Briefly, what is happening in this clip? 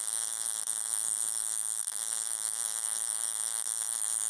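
Spark plugs firing continuously from a bench igniter fitted with a capacitor ignition booster.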